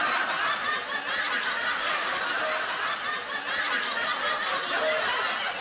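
Boys laughing, a breathy snickering that slowly fades.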